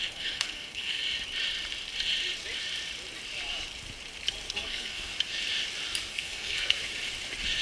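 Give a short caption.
Mountain bike riding over a dirt singletrack trail.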